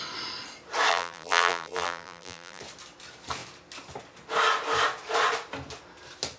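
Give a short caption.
Thermostat wire being hauled by hand off its reel and through a hole cut in drywall and foam.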